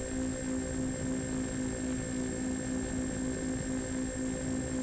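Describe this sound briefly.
Twin electric motors and propellers of a Multiplex Twinstar II model plane running steadily in flight, picked up by the onboard camera.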